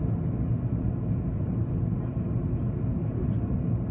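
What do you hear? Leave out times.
Steady low roar inside the cabin of an Airbus A330-200 airliner descending on approach to land: its wing-mounted engines and the airflow heard from a window seat over the wing.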